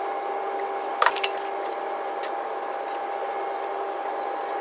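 Engine oil draining from the sump plug hole of a Ford Focus 1.6 TDCi diesel in a thin stream into a waste-oil drainer's funnel: a steady trickling hiss. A faint steady hum runs under it, and a single light tap comes about a second in.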